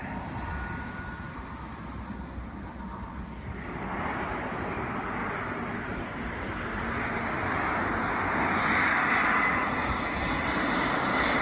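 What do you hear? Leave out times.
British Airways Airbus A319 jet engines on final approach, passing low overhead.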